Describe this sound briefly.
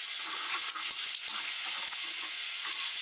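Steady crackling hiss with many small, irregular metallic clicks from hand tools and small parts being handled on an aluminium diesel injection-pump housing.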